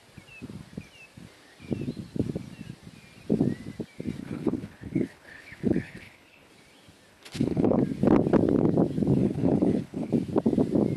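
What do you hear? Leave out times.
Birds chirping faintly.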